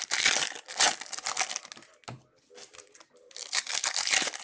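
Trading cards and their plastic wrapping handled and shuffled, crinkling and rustling with many small clicks in two bouts: one for about two and a half seconds, another starting about three and a half seconds in.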